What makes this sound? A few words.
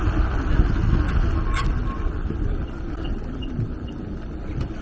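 wind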